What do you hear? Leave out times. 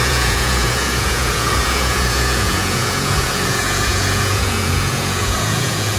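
Hand-held hair dryer blowing steadily while hair is blow-dried.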